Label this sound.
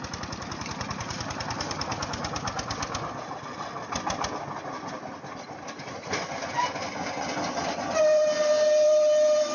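tractor engine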